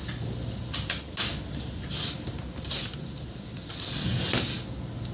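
Light clicks and knocks of a Sony Vaio laptop being handled: the charger plug pushed in and the plastic lid lifted open. The clicks are scattered, the sharpest about a second in.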